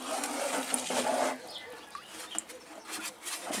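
Water gurgling into a plastic watering can held under in a barrel of rainwater, loudest in the first second and a half, then scattered splashes and drips as the full can is lifted out.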